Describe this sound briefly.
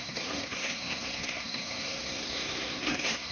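Electric hand mixer running steadily, its beaters working egg yolks into whipped egg whites and sugar in a glass bowl.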